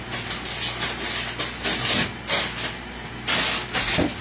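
Scattered short rustles and light knocks of kitchen items being handled, over a low steady hum.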